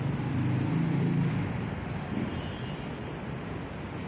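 A motor vehicle passing, its engine growing louder to a peak about one and a half seconds in and then fading, over a steady low rumble of traffic.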